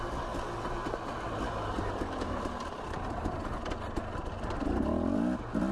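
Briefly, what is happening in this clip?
Dirt bike engine running under throttle.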